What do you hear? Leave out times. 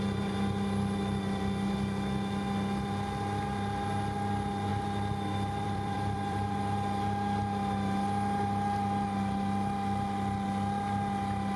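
CAT wheel loader with a Contant snowblower attachment running steadily, its augers chewing into a snowbank and throwing snow.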